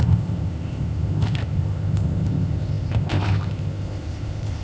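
Macaques swimming and splashing in water, with three short splashes at about the start, one and a half seconds in, and a little past three seconds, over a steady low engine hum.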